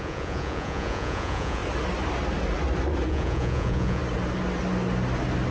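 Casablanca Mercury ceiling fan with a Samsung K55 motor, running with five blades: a steady rush of moving air over a low rumble. A faint low hum comes in about halfway through, and there is a brief knock about three seconds in.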